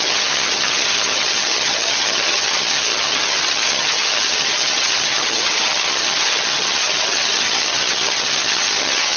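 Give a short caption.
A thin column of water falling into a pool, splashing steadily where it hits the surface.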